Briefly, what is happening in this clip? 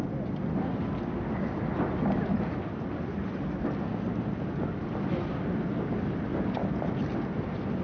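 Steady outdoor city ambience: a low traffic rumble with general street hubbub and a few faint distant voices.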